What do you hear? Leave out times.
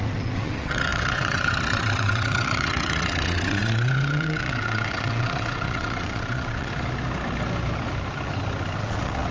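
Farm tractor engines running as tractors drive slowly past in a line.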